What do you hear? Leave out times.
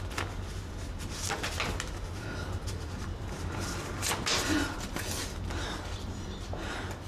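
Paper rustling and crinkling as envelopes are opened and a printed letter and photographs are handled, with a few sharp snaps of paper.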